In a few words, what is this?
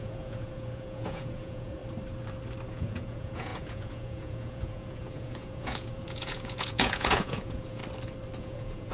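trading cards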